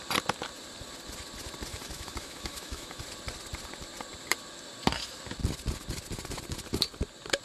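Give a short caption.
A screwdriver fastening a chip into its small metal heatsink.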